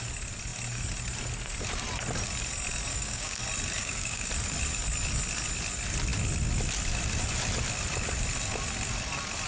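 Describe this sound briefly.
Electric recumbent trike riding over rough dirt ground: a continuous low rumble of tyres and wind on the mounted microphone, with a few sharp knocks and rattles from the frame and solar-roof mounting as it goes over bumps. A faint, steady high whine runs underneath.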